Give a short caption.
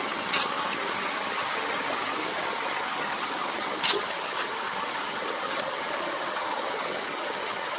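Steady high-pitched insect chorus, crickets or cicadas, droning without a break.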